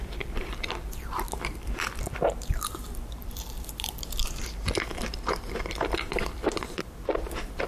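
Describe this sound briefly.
A metal fork scraping and breaking into a frozen Baskin-Robbins ice cream cake, close-miked, with chewing mixed in. The crunches and crackles are irregular and come thick and fast, some of them sharp.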